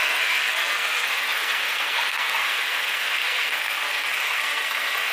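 Steady, hiss-like cockpit noise of a Cessna 152 rolling out on the runway after landing. It cuts off abruptly at the very end.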